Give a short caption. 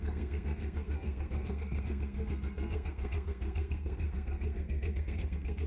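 1968 Dodge Charger's V8 running steadily through its freshly repaired exhaust.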